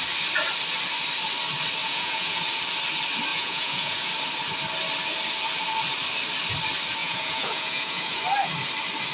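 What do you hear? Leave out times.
Large sawmill band saw running steadily between cuts, its blade turning without wood in it: an even hiss with a thin steady whine.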